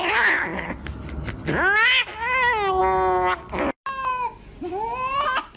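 Domestic cats yowling in long, drawn-out calls. One call rises, holds steady and trails off. After a sudden break about four seconds in, a second cat wearing a cone collar yowls in shorter rising calls while being held down.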